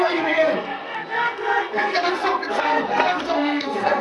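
Speech only: a man speaking into a microphone, addressing the gathering.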